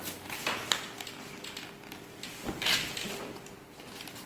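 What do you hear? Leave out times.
Fingers working at the taped top of a cardboard shipping box: scattered light taps and scratches on the cardboard.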